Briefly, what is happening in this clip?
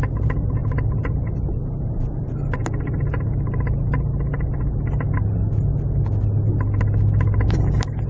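Steady low hum with faint scattered clicks and crackle throughout.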